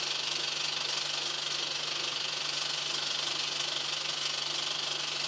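A cinema film projector running: a steady, rapid mechanical clatter over a constant low hum.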